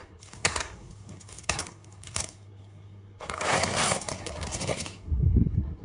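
Acrylic keychains clicking against each other a few times, then a long clattering rush as a boxful of them is tipped out onto a cutting mat, followed by a dull thump near the end.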